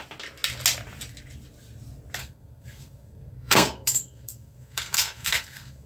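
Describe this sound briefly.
Spring-powered toy airsoft pistol firing plastic BBs.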